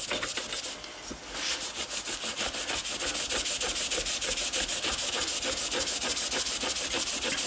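Cloth rag rubbing a brass door-chime resonator tube with Brasso polish: quick, even back-and-forth strokes, several a second, with a brief lull about half a second in.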